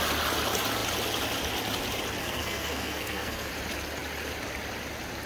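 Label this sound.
river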